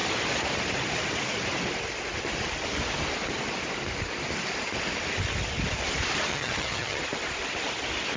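Waves washing on a beach, a steady hiss of surf, with wind buffeting the microphone in low gusts, strongest about five and a half seconds in.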